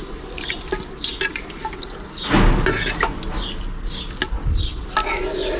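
Water poured from a plastic bottle into a cast-aluminium Afghan kazan of meat-and-vegetable stew while a ladle stirs it, with light clinks against the pot and a louder knock about two seconds in.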